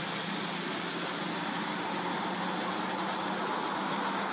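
Steady background noise with a low, even hum, swelling slightly near the end.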